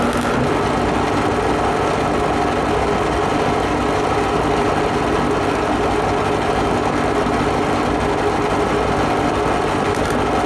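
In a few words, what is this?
welding arc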